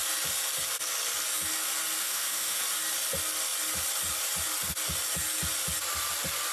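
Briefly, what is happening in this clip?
Small hatchet chopping a bent wooden branch into an adze (chouna) handle.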